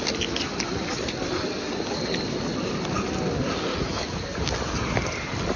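Busy city-square ambience: a steady low rumble of traffic and wind on the microphone, with faint voices of passers-by.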